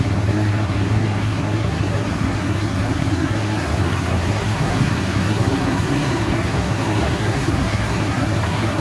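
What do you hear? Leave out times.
Steady vehicle engine and tyre noise heard from inside a car's cabin while driving slowly on a gravel road, with a low hum and a fainter, higher engine tone that comes and goes.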